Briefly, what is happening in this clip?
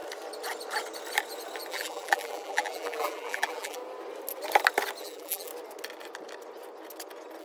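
A cardboard box being handled and marked: scattered sharp clicks, taps and light scraping of a pen and a tape measure on cardboard.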